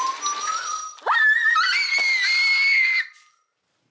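A woman's startled high-pitched scream at spotting a cockroach: a quieter rising cry, then about a second in a sudden loud shriek held for about two seconds before it cuts off.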